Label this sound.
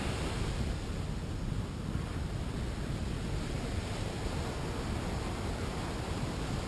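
ocean surf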